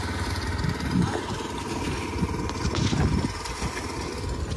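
Small engine of a pump set draining a fish pond, running steadily.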